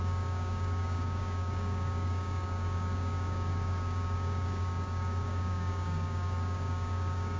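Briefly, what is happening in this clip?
Steady low electrical hum with a row of faint, steady higher tones above it.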